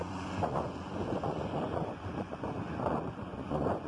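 Steady road and wind noise heard from inside a moving car, with a low engine hum underneath.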